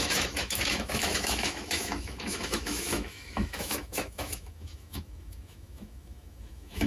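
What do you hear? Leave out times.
Irregular rustling, scraping and small taps of a vinyl record's paper inner sleeve and cardboard jacket being handled, as the record is worked back into its sleeve.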